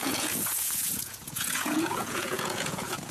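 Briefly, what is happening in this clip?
Hand ice auger boring through lake ice, a steady scraping grind.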